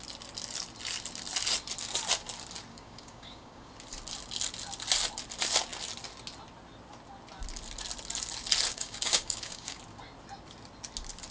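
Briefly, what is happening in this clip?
Foil trading-card pack wrappers crinkling and tearing as packs are opened by hand, with the cards slid out. The crackling comes in four short spells with pauses between.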